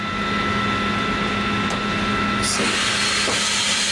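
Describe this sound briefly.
Steady mechanical hum with a thin constant whistle.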